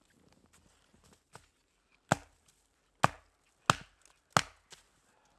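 Hatchet chopping wood: four sharp blows into a log, each under a second apart, with a couple of lighter knocks before and after.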